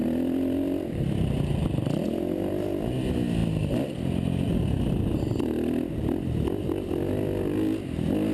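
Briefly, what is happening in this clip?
KTM 350 four-stroke single-cylinder dirt bike engine, heard up close, revving hard and falling back over and over.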